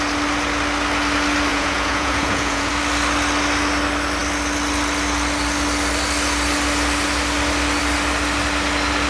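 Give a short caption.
Several tractor engines running together as tractors tip trailer loads of chopped maize and drive over a silage clamp, under a steady drone.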